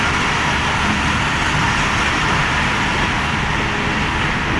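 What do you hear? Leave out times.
Pakistan Railways passenger coaches rolling past on the rails with a steady rumble of wheels.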